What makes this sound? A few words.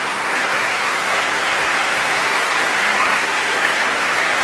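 applause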